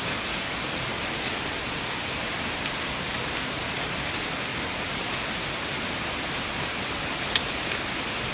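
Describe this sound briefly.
A steady hiss of noise.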